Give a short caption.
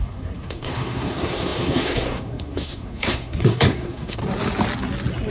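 Cardboard shipping box being opened by hand.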